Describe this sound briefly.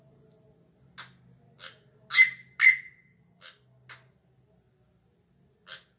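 A caged drongo (srigunting) giving short, sharp whistled notes, about ten in all, several coming in pairs, the loudest ones ringing briefly.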